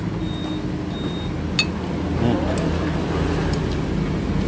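Steady low rumble of motor vehicle engines running close by, as in street traffic. A few light clicks of a metal spoon against the bowl come in the second half.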